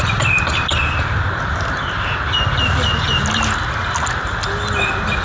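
Small birds chirping: short, high, thin notes in quick runs of four or five, with light splashes and a sharp tap about half a second in.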